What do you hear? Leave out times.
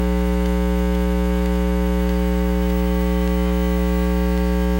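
Steady low electrical mains hum with a stack of overtones, unchanging throughout, and no other sound.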